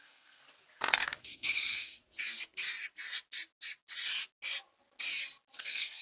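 Aerosol spray paint can hissing in many short bursts, starting about half a second in, as paint is sprayed over a paper template on a steel leaf spring.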